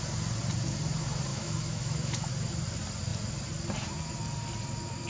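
Steady high-pitched insect drone over a low steady rumble, with a few faint clicks.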